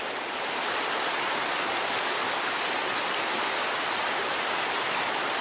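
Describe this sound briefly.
Mountain stream water rushing, a loud, steady flow.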